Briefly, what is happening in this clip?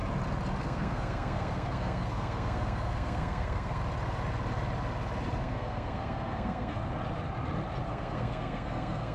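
Small single-cylinder engine of a vibratory plate compactor running steadily.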